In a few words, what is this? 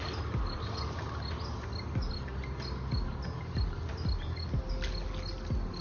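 cricket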